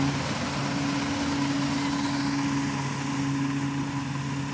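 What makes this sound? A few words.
combine harvester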